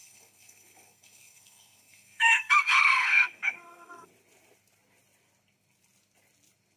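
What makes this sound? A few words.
rooster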